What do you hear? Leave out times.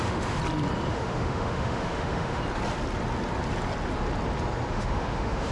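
Steady rushing of a river's current over rocky shallows.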